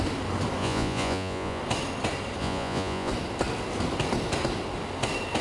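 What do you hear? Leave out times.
Coaches of the Cassiopeia sleeper express rolling past, their wheels beating out a regular clickety-clack over the rail joints.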